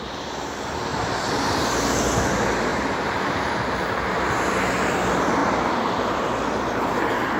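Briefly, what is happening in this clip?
Road traffic passing close by.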